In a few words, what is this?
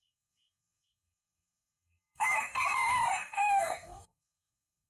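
junglefowl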